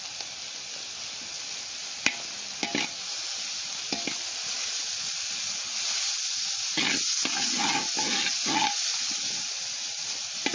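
Onion, garlic, green chili and turmeric sizzling in hot oil in a large black karahi, stirred with a long-handled metal spatula that clicks and scrapes against the pan. A run of louder scraping strokes comes about six and a half seconds in, with another near the end.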